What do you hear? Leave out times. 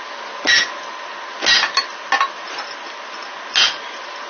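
Hand hammer striking a steel punch held in red-hot steel on an anvil, punching the eye of a cross peen hammer head.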